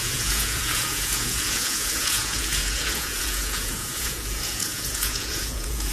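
Chicken and onion filling sizzling steadily in oil in a frying pan as a spatula stirs it, the sauces just mixed in.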